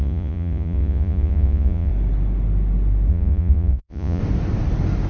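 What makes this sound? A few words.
ambient noise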